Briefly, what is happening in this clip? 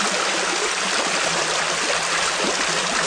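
Steady rushing and trickling of a nearby stream, an even hiss that does not change.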